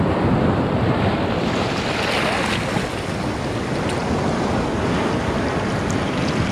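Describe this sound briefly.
Seawater washing over shallow shoreline rocks, with wind buffeting the microphone.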